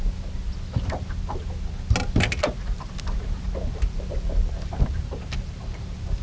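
Fishing gear handled on a boat deck: a quick cluster of sharp knocks about two seconds in, with small scattered ticks over a low steady hum.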